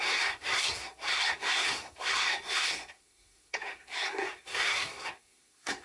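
A metal file drawn back and forth across the edge of a steel card scraper clamped in wood, jointing the edge flat as the first step of sharpening. About five rasping strokes, a short pause, three more, then a sharp knock near the end.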